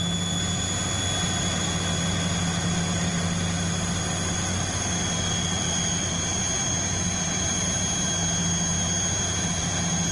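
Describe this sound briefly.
Cabin noise of a Tupolev Tu-134B-3 airliner, heard from inside, during its descent: the rear-mounted Soloviev D-30 turbofans give a steady, loud rush with a low hum and a high fan whine.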